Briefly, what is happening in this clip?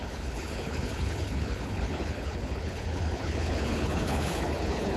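A loaded freight train's cars rolling past close by: a continuous rumble and clatter of steel wheels on the rails, swelling a little louder now and then as the cars go by.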